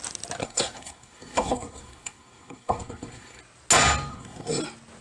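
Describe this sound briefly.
Heavy hammer striking a brass drift set on the stud nut of a Corvette front suspension joint, trying to knock the joint's taper loose. A few lighter blows come first.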